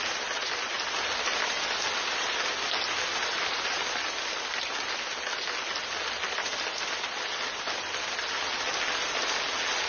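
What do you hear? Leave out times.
Steady rain falling: a dense, even hiss with an occasional single drop ticking through it.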